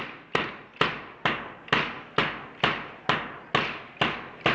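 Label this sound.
dumbbells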